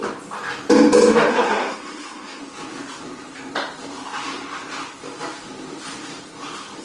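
A great tit landing on a plastic tube bird feeder: a sharp knock with a short ringing tail about half a second in, then a fainter single tap a few seconds later.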